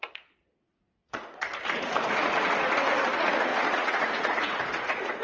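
A brief sharp click about a third of half a second in, as the snooker shot is struck. About a second later the audience starts applauding the potted red and keeps going until the referee's call.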